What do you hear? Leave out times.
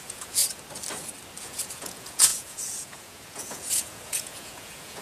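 Paper and card being handled, with yarn drawn through stitch holes in a card booklet cover.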